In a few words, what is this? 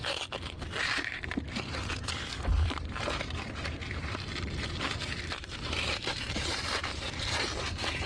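plastic wrap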